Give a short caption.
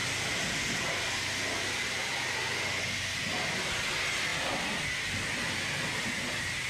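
Self-serve car wash high-pressure wand spraying water and foam onto a car body: a steady hiss with a constant high-pitched whine running under it.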